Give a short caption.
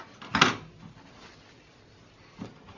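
Scattered clicks and knocks of a desktop PC motherboard being handled inside its sheet-steel case.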